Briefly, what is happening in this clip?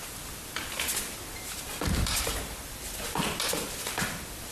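Movement noises of two dancers seated on chairs: irregular soft slaps and knocks of hands on thighs and bodies shifting on chairs, about nine in all.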